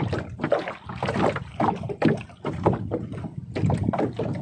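Sea water splashing and lapping irregularly around a small fishing boat.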